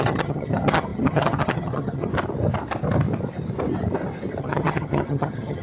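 Wind buffeting the microphone aboard an open wooden boat on open water, with short irregular knocks mixed in.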